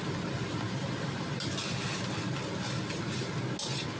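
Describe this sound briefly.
Tomato sauce simmering and sizzling in a wok on a gas stove over a steady low hum.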